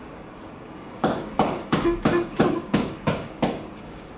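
Sharp knocks of a hand striking a small pepper jar to shake ground pepper out of it, about three a second; they start about a second in and stop shortly before the end.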